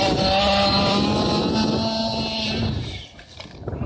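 Small two-stroke petrol engine of a Losi DBXL 1/5-scale RC buggy held at high revs, a steady high note, then backing off sharply about three seconds in before picking up again near the end.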